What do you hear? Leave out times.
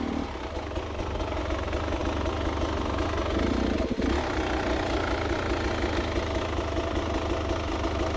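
Beta enduro motorcycle engine running at low revs, blipped up in repeated bursts of throttle as the bike is worked slowly over rocks, with a few sharp knocks in between.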